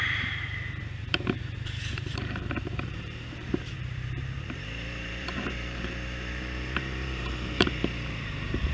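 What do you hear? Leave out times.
Motorcycle engine running at low speed.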